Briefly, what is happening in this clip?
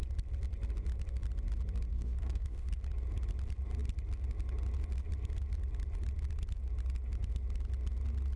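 Engine and road noise heard from inside a moving vehicle's cab: a steady low rumble at an even cruising pace.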